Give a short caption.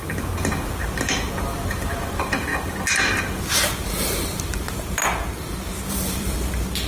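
Lug wrench clinking against the bolts and steel wheel of a 1970 Fiat 500 L as the wheel bolts are unscrewed: a few sharp metal clicks.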